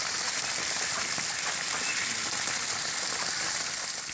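Steady splashing and spattering of water on the surface of a duck pond, an even hiss full of small crackles. A short loud bump near the end.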